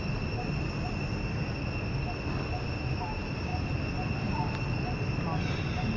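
Steady high-pitched insect chorus of crickets or cicadas, droning without a break, with a faint chirp repeating a few times a second. Near the end a few short, falling squeaky calls begin.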